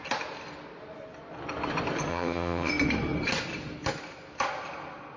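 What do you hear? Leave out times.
Sharp metal-on-metal knocks as a driver tool is hammered against the input shaft of an Eaton heavy-duty truck transmission to seat its bearing.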